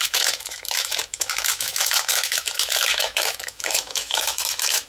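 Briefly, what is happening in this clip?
Foil Yu-Gi-Oh! booster pack wrapper being crinkled and torn open by hand: a dense run of short, crisp crackles.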